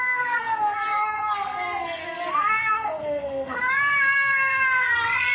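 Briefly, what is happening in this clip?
Two cats yowling at each other in a fighting standoff: long, wavering caterwauls that slide down in pitch, at times overlapping.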